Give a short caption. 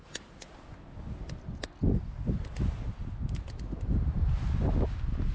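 Small camp wood stove and enamel pot being worked: scattered clicks and scrapes of a spoon stirring thick porridge and of sticks being fed to the stove.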